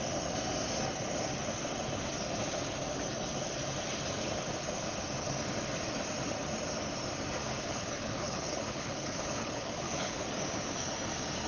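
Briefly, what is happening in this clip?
Steaks sizzling in hot oil and juices on a ridged grill pan over a gas flame: a steady hiss, with a constant rushing noise underneath.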